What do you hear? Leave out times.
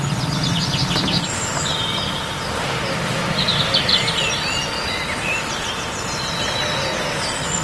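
Several wild birds singing and calling in a garden: many short chirps and quick trills, one after another, over a low steady outdoor rumble.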